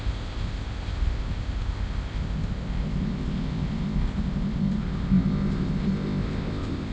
安祥公園, Da’an Dist., Taipei City - in the Park
in the Park, Bird calls, Raindrop sound, Thunder, Thunderstorm coming to an end